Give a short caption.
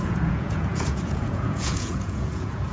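Climbing spurs and harness gear being pushed down into a tall cardboard box: scattered knocks and rustling against the cardboard.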